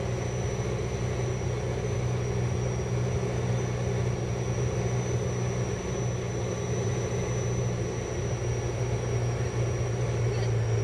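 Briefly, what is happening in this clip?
Single-engine Piper light aircraft's piston engine and propeller droning steadily, heard from inside the cockpit during final approach and touchdown.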